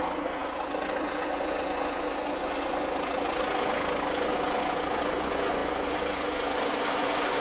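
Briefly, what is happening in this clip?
Helicopter approaching and landing.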